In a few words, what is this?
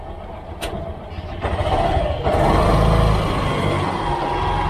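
motorcycle engine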